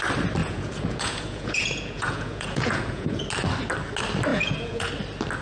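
Table tennis ball struck back and forth in a long rally, a sharp click about every half second as it hits the bats and the table. Short squeaks from the players' shoes on the court floor come in between.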